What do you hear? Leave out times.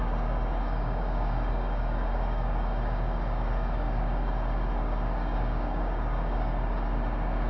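Central air conditioner condensing unit running steadily: compressor hum and condenser fan.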